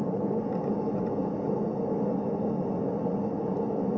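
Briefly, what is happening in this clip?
A steady rushing noise.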